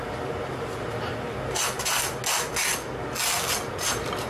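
Table knife scraping butter across slices of toast: about six quick rasping strokes, starting about one and a half seconds in.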